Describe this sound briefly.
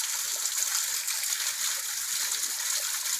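Small waterfall trickling and splashing down a rock face into a shallow pool.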